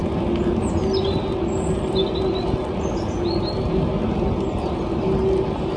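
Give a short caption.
Bicycle rolling along a tarmac path: a steady tyre hum over a low rumble.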